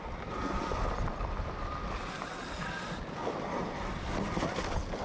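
Electric dirt bike riding a bumpy trail: steady wind rush over the microphone, with a faint motor whine in the first half and scattered clicks and knocks from the bike over the ground.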